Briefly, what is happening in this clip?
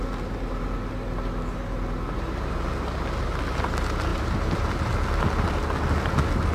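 Vehicle engine running at a steady idle.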